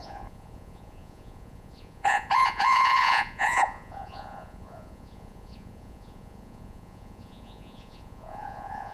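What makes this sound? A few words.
rooster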